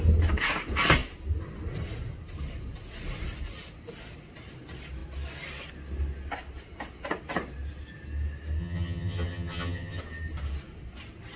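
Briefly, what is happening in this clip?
Paintbrush stroking paint along the bottom edge of a wooden kitchen cabinet: faint, irregular brushing and rubbing sounds with scattered light scrapes.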